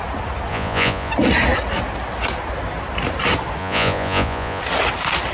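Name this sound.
scraping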